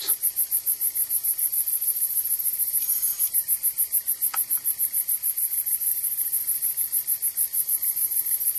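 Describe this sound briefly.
Insects trilling steadily: a very high, rapid, pulsing chirr that never stops.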